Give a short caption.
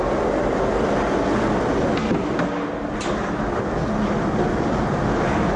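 Skateboard wheels rolling on a smooth indoor hallway floor: a steady rolling rumble with occasional clicks of the board.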